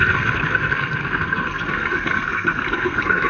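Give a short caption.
Scuba diver breathing underwater through a regulator.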